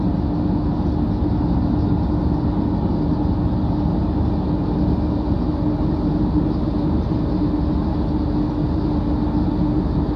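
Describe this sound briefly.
Steady hum inside an electric multiple-unit train carriage.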